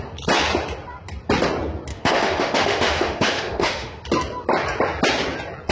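Fireworks and firecrackers going off in a rapid, irregular string of sharp bangs, several a second, each trailing off briefly.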